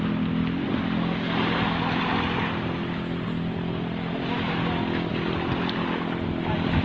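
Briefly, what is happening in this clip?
Racing boat engine fitted with a stock piston, running steadily at speed on a test run across open water. It is a constant-pitch drone.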